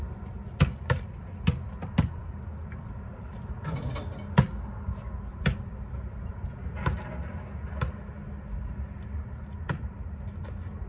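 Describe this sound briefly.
Basketball bouncing on an asphalt court.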